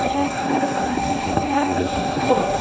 Inside the men's restroom at Haslet Station - the sound of water at the urinals
soundmap international:
social ambiences, topographic field recordings